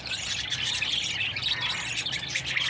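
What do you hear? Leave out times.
Dense, unbroken chorus of many caged small birds, canaries among them, chirping and twittering all at once.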